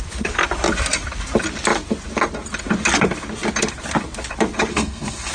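Irregular clicks and knocks from a hand tool and hands working the metal mounting bracket and plastic grille insert of a truck's front grille, with the loudest knocks near the end, over a steady low rumble.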